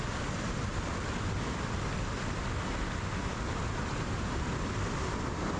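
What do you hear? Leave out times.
Waves breaking and surf washing up the sand and against a concrete-block seawall: a loud, steady rush of water.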